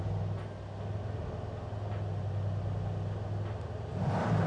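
Mercedes-AMG C63 Estate's 4.0-litre twin-turbo V8 idling steadily through its exhaust, with a short rev that swells louder about four seconds in.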